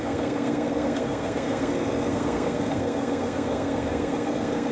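1968 Shibaden SV-700 reel-to-reel video tape recorder running in playback, its motor and spinning scanner giving a steady hum over a hiss.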